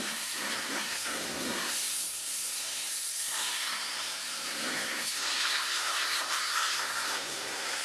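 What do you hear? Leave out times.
Pressure washer jet spraying water onto an engine block: a loud, steady hiss whose tone shifts as the spray sweeps across the metal.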